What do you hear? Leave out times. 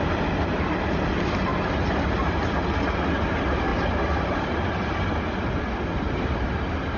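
Freight train of empty flat stake wagons rolling past, wheels clattering on the rails.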